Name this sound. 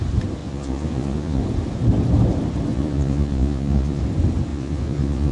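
thunder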